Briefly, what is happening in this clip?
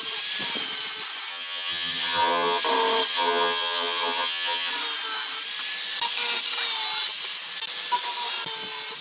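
An electric hand planer runs over wooden boards, its motor pitch dipping and recovering with each pass.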